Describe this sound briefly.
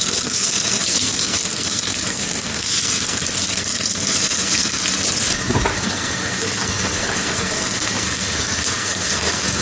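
Egg-coated chicken strips sizzling in hot oil in a karai as they are laid in one by one, with a few light knocks.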